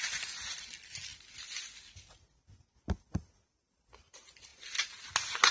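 Clear plastic bags holding resin kit parts crinkling as they are handled, with two short knocks in a brief lull about two and a half seconds in. More crinkling follows, with sharp loud crackles near the end.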